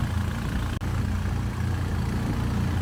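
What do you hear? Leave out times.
An engine running steadily, a constant low drone with no change in speed.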